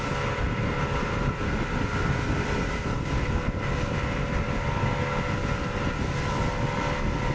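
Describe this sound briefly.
A small boat's engine running steadily under way, a low hum with wind noise on the microphone.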